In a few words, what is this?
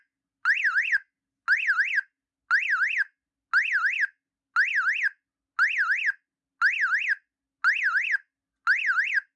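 car alarm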